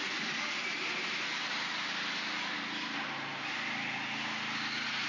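Several battery-powered RC cars racing on concrete: their electric motors whine, the pitch gliding up and down with throttle, over a steady noise of tyres. The sound echoes in an enclosed concrete parking garage.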